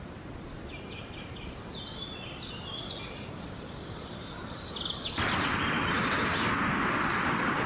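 Songbirds chirping and trilling in short, high phrases. About five seconds in, a steady rushing noise cuts in suddenly and mostly covers them.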